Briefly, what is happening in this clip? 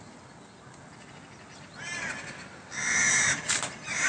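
A flock of crows cawing, short harsh calls coming one or two at a time in loose runs.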